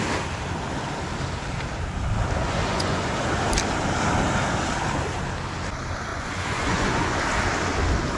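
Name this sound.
ocean surf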